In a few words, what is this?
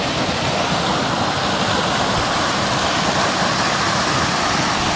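waterfall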